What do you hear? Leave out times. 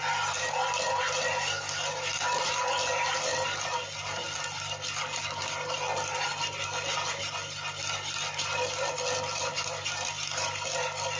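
Wooden spatula stirring sugar syrup in a nonstick frying pan, with continuous swishing and light scraping against the pan's bottom as the sugar dissolves over heat.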